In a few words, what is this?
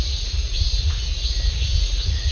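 insects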